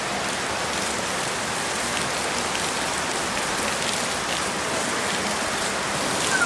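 Steady rush and patter of water: a stream poured from a bottle off a bridge, falling onto the rocks and creek below, over the creek's flow. Near the end a short whistle falls in pitch, then a brief louder rush.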